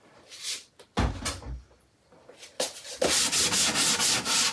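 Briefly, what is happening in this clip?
Hand scrubbing on the bottom of a laminated chipboard kitchen drawer.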